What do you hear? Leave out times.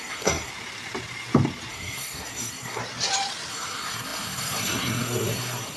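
Automated side-loader garbage truck at work: the diesel engine runs steadily while the hydraulic arm lifts and empties trash carts, with repeated metal clanks and bangs as carts are gripped, shaken out and set down.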